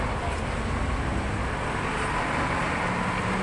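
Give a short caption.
Busy city road traffic: vehicle engines running and horns honking.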